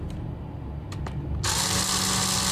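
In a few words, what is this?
electric screwdriver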